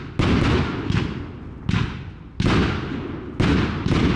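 Aerial fireworks going off: about seven sharp bangs at uneven intervals, each trailing off in a long echo.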